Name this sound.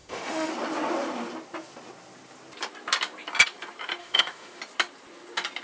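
wooden boards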